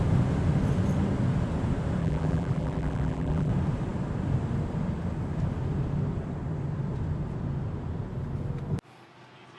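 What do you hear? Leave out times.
Tesla Model S Plaid at full acceleration down a drag strip, heard from inside the cabin: a thin electric-motor whine climbs in pitch while road and wind noise swell into a steady loud rush.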